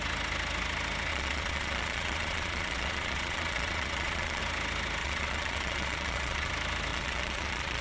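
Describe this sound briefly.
John Deere 2555 tractor's diesel engine running steadily, holding an even level throughout.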